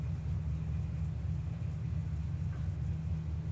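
A loud, steady low rumble with nothing clear above it.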